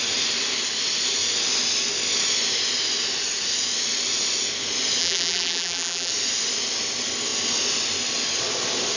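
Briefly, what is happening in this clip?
Compressed-air spray gun hissing steadily as it sprays clear lacquer over car paintwork.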